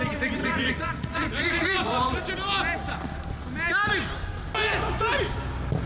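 Footballers shouting and calling to one another on a training pitch, loudest about four seconds in. A single sharp thud of a football being kicked comes near the end.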